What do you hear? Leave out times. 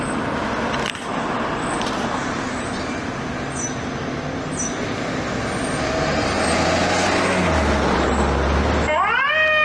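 Fire engine's Q siren, pinned.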